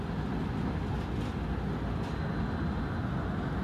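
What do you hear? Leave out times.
Running noise of a JR West 223 series electric train at speed, heard inside the lead car (KuMoHa 223-2045): a steady low rumble of wheels on rail, with a faint steady high whine and a few faint ticks.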